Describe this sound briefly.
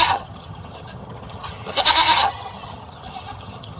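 Goats bleating.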